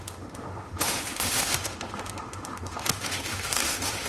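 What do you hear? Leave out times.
Clear plastic bag of flaxseed crinkling as it is handled, in irregular crackly stretches.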